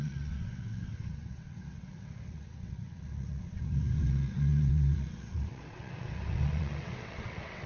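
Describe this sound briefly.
Turbocharged 1JZ-GTE inline-six in a Lexus IS300, fitted with a single S366 turbo, idling and being revved repeatedly while stationary: a run of short throttle blips.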